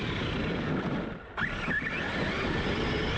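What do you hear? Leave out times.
Arrma Kraton RC truck's electric motor whining at high speed over grass during a speed run, with a heavy rush of wind and tyre noise.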